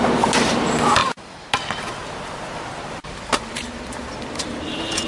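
Basketball bouncing on an asphalt court: a handful of irregular bounces, the loudest about a second and a quarter in.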